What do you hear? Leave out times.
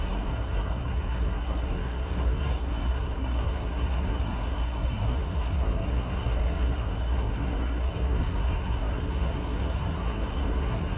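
Motorcycle under way at a steady speed: an even, unbroken rush of engine, road and wind noise with a heavy low rumble and no change in level.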